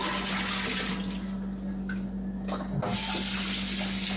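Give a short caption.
Kitchen tap running water into a sink in two spells.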